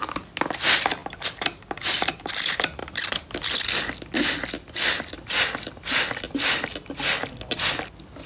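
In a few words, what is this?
spray bottle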